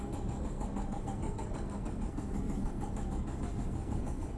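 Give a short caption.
Steady rumble of a car's engine and road noise, heard from inside the moving car.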